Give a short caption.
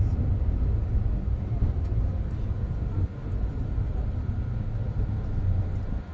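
Loud, thunder-like low rumble from inside an MTR Island Line M-Train (CM-Stock) car as it runs.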